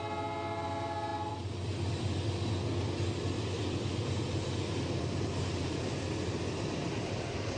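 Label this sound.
freight train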